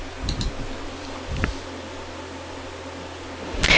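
Steady hiss of background noise in a pause between narration. A few faint clicks come about half a second in and again around one and a half seconds in.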